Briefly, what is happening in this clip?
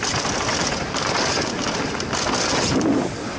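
Mondraker Foxy Carbon RR 29 mountain bike descending a rough trail at speed: dense rapid clicking of the rear hub's freewheel ratchet, with the bike rattling and its tyres rolling over dirt and rocks.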